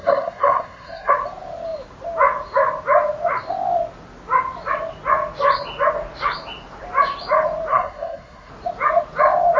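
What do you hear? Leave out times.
Spotted dove cooing over and over in short repeated phrases. It is a decoy dove's urging call, used to draw wild spotted doves in.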